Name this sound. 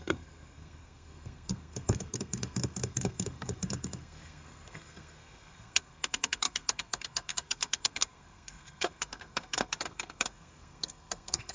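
fingernail tapping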